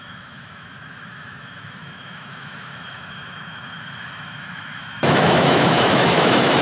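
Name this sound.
jet engine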